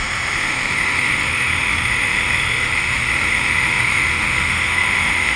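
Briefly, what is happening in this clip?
ATV engine running while the quad rides along a dirt trail, its pitch rising and falling with the throttle, over a steady rush of tyre and wind noise.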